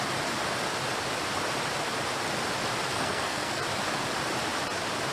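Waterfall cascading over rocks: a steady, even rush of falling water that starts abruptly just after the beginning and cuts off near the end.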